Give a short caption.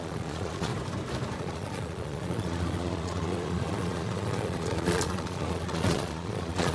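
A John Deere Gator utility vehicle's engine running as it drives, heard from the driver's seat.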